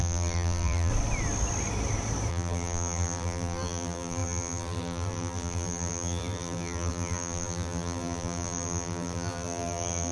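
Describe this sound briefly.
Summer insect chorus.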